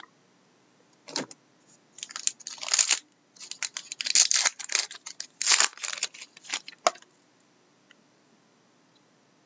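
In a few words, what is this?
card pack wrapper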